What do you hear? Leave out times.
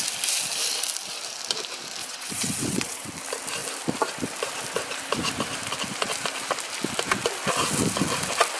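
Fish fillets sizzling as they fry in a steel pan, with a knife and a metal spatula clicking and scraping against the pan as the fish is turned.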